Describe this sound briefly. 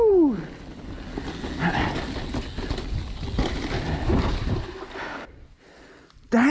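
Mountain bike ridden fast down a dirt singletrack, heard from a chest-mounted camera: wind buffeting the microphone over tyre noise and the knocking and rattling of the bike over the rough trail.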